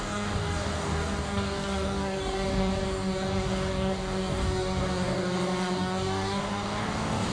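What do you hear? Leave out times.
Electric motors and propellers of a camera-carrying drone, heard close from its onboard camera: a steady whine of several tones that slide up and down as the motors change speed.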